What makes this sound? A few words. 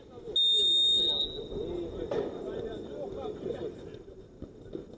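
whistle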